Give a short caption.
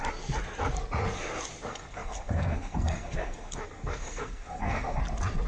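An older dog and a nine-week-old puppy play-wrestling: scuffling and bumping with irregular soft thumps of paws and bodies on carpet, and panting.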